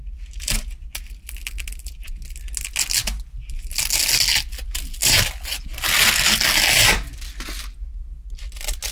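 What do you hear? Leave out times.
Velcro circles being ripped off a board covered in Velcro strips.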